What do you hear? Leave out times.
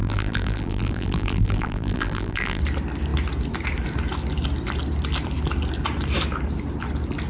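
Small dog eating wet home-cooked food from a ceramic bowl: faint, irregular wet smacking and lapping clicks.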